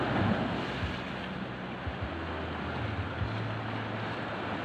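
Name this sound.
ocean waves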